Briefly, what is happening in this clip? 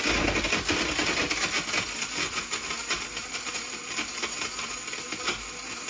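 VEGA PUNK nut milk maker's blade motor blending almonds, dates and water.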